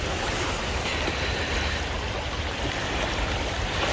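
Steady low rush of flowing river water, with no distinct events.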